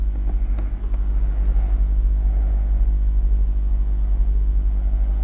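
Steady low background rumble, with one sharp tap about half a second in as a smartphone is set down on a wooden desk.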